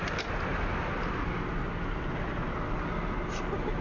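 Steady loud rush of road and wind noise inside a moving car's cabin, with a few brief clicks about half a second in and near the end.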